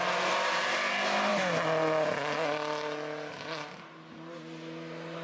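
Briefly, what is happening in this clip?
Race car engine at full throttle, its pitch climbing hard through each gear and dropping on shifts and lifts, over and over, as a competition car drives up a hill climb course.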